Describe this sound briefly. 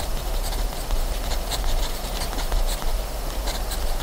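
Pen scratching on paper in short, irregular strokes, faint, over a low steady room hum.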